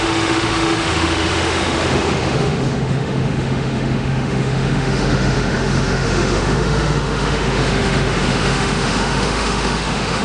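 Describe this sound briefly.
Diesel engines of a John Deere tractor with a silage trailer and a telehandler running steadily.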